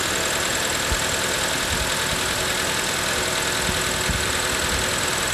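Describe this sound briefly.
2004 Mitsubishi Lancer's 4G18 inline-four engine being started while still lukewarm.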